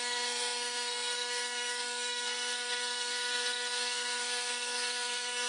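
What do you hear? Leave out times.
Thunder Tiger GP42 two-stroke glow engine, ported and running on a tuned pipe with a 9x7 propeller, holding a high, steady full-throttle pitch.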